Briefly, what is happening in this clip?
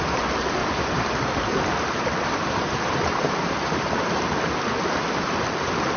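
Flowing river water: a steady, even rush with no breaks or separate splashes.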